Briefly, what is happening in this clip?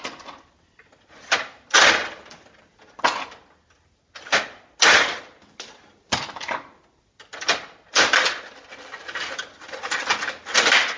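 Stiga Play Off table hockey game in play: irregular sharp clicks and short bursts of clattering as the metal control rods are pushed, pulled and spun and the plastic players strike the puck.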